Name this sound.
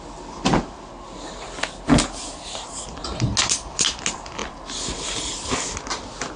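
monkey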